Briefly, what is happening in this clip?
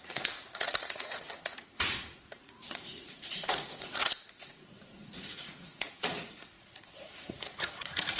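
Irregular clicks, knocks and clatter of hard plastic and metal parts being handled as a boat launching-dolly wheel is fitted onto its metal axle and pinned at the hub.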